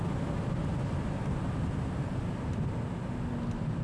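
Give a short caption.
Inside the cabin of a Tesla Model S Plaid on a hard drag-strip pass.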